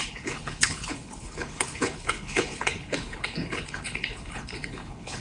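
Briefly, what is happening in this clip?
A person chewing a sauced boneless chicken wing: faint, irregular small wet clicks and smacks of the mouth.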